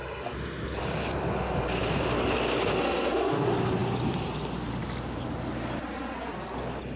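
Rushing noise of a passing vehicle that swells to a peak about two and a half to three and a half seconds in and then slowly fades away.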